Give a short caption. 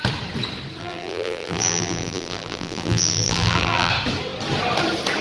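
A volleyball struck by players' hands and forearms during a rally in a gym: three sharp slaps.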